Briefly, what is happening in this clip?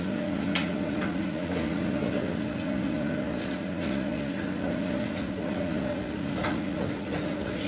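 Eggs knocked and cracked against a glass mixing bowl: a few sharp, scattered clicks over a steady low hum.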